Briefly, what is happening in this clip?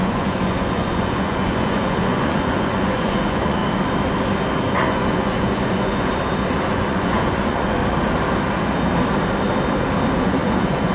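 Steady rumbling hum of an LPG tanker's engines and machinery as the ship passes close by, a constant noise with a few faint steady tones in it.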